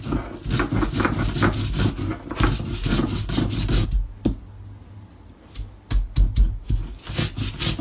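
Sil-batta, a flat grinding stone and stone roller, grinding whole spices, garlic and ginger into a wet masala paste: quick, rough back-and-forth scraping and crushing strokes of stone on stone. The strokes pause for about two seconds a little before halfway, then start again.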